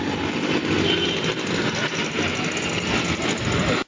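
Steady ambient background noise of a busy open-air place, a low rumble with hiss above it and no single clear source standing out.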